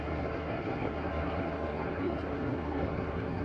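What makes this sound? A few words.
engine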